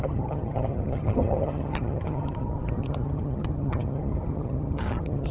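Steady wind rumble on the microphone over outdoor ambience on a flooded street, with a few light ticks scattered through it.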